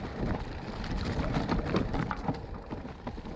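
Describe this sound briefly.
Mountain bike tyres rolling and clattering over loose stones and rock, many small knocks and crunches over a low rumble of wind on the microphone.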